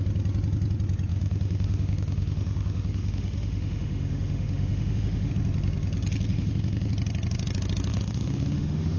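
Motorcycle engine idling steadily, then climbing in pitch near the end as the bike accelerates away.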